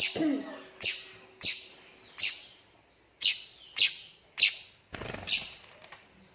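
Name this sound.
weaver bird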